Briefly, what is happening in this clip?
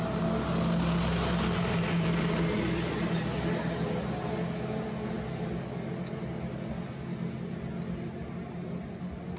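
Road traffic: a steady engine hum.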